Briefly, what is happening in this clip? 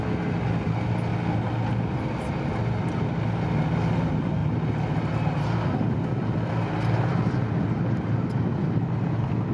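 Diesel engines running with a steady drone: a small crawler bulldozer pushing soil among dump trucks, with a few faint clanks now and then.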